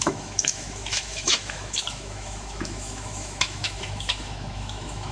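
Shiba Inu eating dry kibble from a bowl: irregular crunching and wet chewing clicks, busier in the first couple of seconds.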